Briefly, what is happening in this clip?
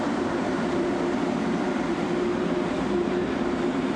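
Frecciarossa high-speed electric train running slowly past a platform, a steady rumble with a hum on top.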